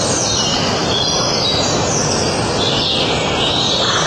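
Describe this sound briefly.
Birds chirping and calling on and off over a steady, faint hiss of background noise.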